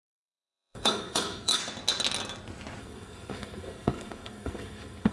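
After a second of dead silence, four sharp metallic clanks in quick succession, each with a brief high ring, then a few fainter knocks.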